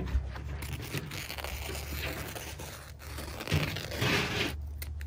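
Woven weed-block landscape fabric being trimmed at a corner edge: faint tearing and crinkling, a little louder about four seconds in.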